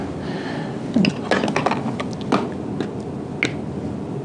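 A few sharp, light clicks and taps of small telescope camera adapters and caps being picked up and set down on a tabletop.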